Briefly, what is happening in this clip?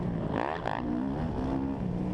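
Dirt bike engine heard from on board while riding a motocross track, its pitch rising and falling over and over as the rider opens and closes the throttle and shifts gears, with wind noise on the microphone.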